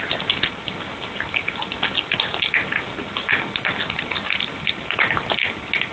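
Egyptian Mau cat chewing a prawn: faint, irregular wet clicks and crunches, several a second.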